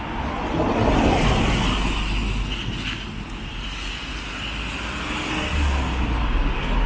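Road traffic: a car passes, its engine and tyre noise loudest about a second in and then fading, and a low engine rumble swells again near the end.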